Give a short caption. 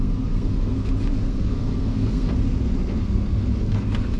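GMC Hummer EV driving over rough off-road ground, heard from inside the cabin: a steady low rumble of tyres and suspension, with the electric motors' faint whine drifting slowly up and down in pitch. A few short sharp knocks come through, scattered across the stretch.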